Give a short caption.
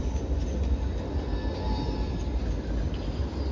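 Light rail tram passing at close range: a steady, heavy low rumble with faint high whines above it.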